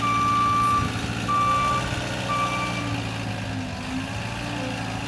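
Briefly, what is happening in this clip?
JCB 190 skid steer's 2.5-litre four-cylinder turbo diesel running as the machine drives.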